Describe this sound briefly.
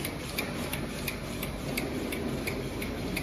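Kitchen-towel converting machine running, unwinding a parent roll of spunlace nonwoven fabric: a steady mechanical hum with fast, even ticking.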